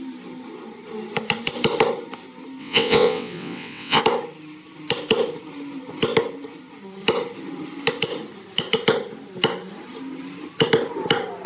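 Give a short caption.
Wood chisel being hammered into a log to cut a mortise: runs of quick, sharp blows with short pauses between them, and wood chips splitting away as the chisel bites.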